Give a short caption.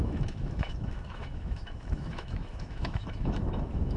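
Raleigh Ascent mountain bike rolling over a rough dirt road: tyres crunching on the gravelly surface and the frame and chain rattling and knocking irregularly over the bumps, over a steady low rumble.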